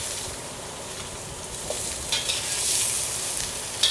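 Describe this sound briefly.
Chunks of blanched pork belly dropped into hot oil in a wok, sizzling loudly at once, being browned.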